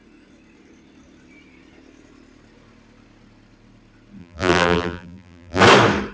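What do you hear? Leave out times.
2007 Suzuki GSX1400's inline-four engine idling through its aftermarket Black Widow exhaust.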